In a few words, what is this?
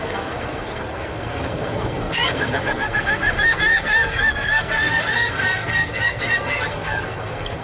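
bird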